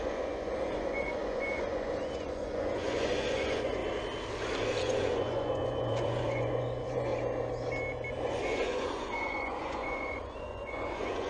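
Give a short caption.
1/14 scale hydraulic RC wheel loader and bulldozer working dirt: the whine of their motors and hydraulic pumps rises and falls, with bouts of scraping.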